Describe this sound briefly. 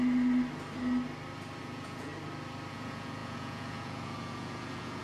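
Press brake running with a steady motor hum.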